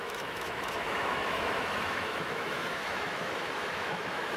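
PKP Intercity Pesa Dart electric multiple unit passing at speed: a steady rush of wheels on rail that swells as it draws near, with a few sharp clicks about half a second in.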